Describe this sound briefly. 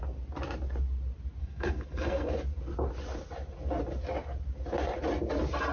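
Soft handling noises of a boxed collectible figure: light taps and rustles of the cardboard-and-plastic box as it is picked up and turned over, over faint room hum.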